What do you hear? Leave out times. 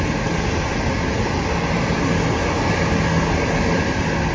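Double-deck electric suburban train running past on the adjacent track: a steady loud rumble of wheels on rail with a low steady hum.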